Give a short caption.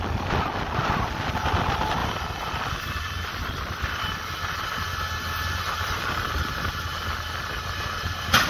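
Tractor engine running steadily while a John Deere round baler ejects a finished round bale.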